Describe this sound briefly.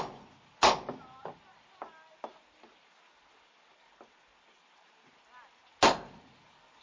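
Steel hammer driving nails into wooden boards: sharp metallic strikes with a brief ringing ping, in runs of four or five blows.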